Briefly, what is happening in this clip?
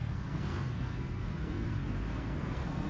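Several dirt bike engines revving on a woods trail, their pitch rising and falling as riders accelerate and back off, over a constant drone of more bikes farther off.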